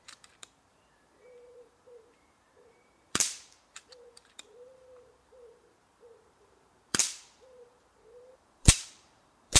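Moderated FX Dynamic Compact .177 PCP air rifle firing five shots: two about four seconds apart, then three in quick succession about a second apart. Light clicks follow the early shots as the loading handle is cycled.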